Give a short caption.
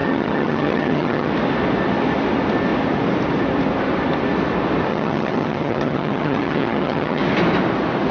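Steady outdoor city background noise: an even rumble with a faint high thin tone that comes and goes. A few sharp clicks are scattered through it.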